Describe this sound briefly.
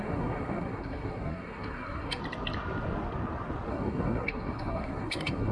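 Steady rushing wind and road noise from riding an electric bike along a road.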